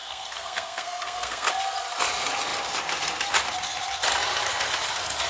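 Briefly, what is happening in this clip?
Battery-powered Plarail toy train set and its motorised Action Station running: a steady plastic mechanical whirr and rattle.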